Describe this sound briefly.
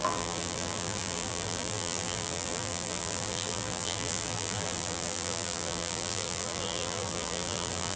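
Caterpillar 3306 10.5-litre turbocharged six-cylinder diesel engine running steadily on a test stand, a low rumble with a steady high hiss over it.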